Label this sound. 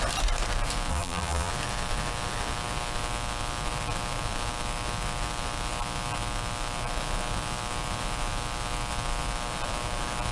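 foil wrapper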